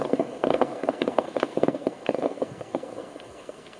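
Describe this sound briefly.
Fireworks crackling.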